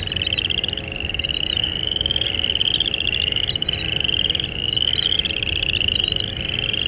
Spring peepers (chorus frogs) announce the beginning of spring. I sat on the side of the levee and recorded these frogs about 250 feet away from their seasonal pond. From prior experience I knew if I got any closer they would cease calling. As a result, there are also the sounds from the nearby concrete plant, birds circling overhead, planes and traffic.
Saint Louis County, Missouri, United States, 6 March 2021